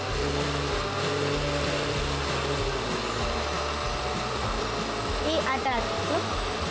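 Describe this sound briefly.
Countertop blender running steadily, puréeing tomatoes and onions into a salsa.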